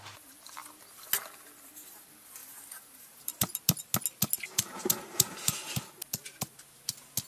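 Stone pestle pounding ginger, garlic and green chillies on a wooden board: sharp knocks about three a second, starting about three and a half seconds in.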